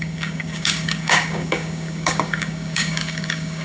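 Plastic buttons on a Grundig portable CD player clicking as they are pressed, about six sharp clicks spread over a couple of seconds, the loudest about a second in. A steady low hum runs underneath.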